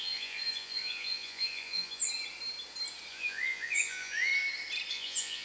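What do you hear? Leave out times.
Forest songbird chorus: many birds singing at once, their songs and calls overlapping continuously. A fast, high trill on one pitch comes in a few times among them.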